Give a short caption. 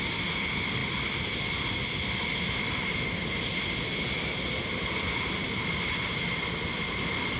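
Jet engines running steadily, a constant high whine over a rushing roar with no change in pitch or level.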